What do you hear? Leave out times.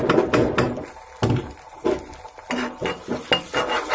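Chopped onions sizzling in oil in a kadai, a faint steady hiss broken by a few sharp knocks.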